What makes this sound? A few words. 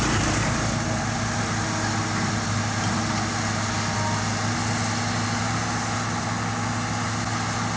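excavator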